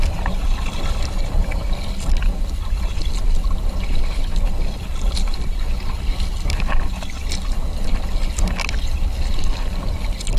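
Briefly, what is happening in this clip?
Kayak paddling: a double-bladed paddle dipping and splashing into the water on each side with irregular drips and splashes, over a steady low rumble.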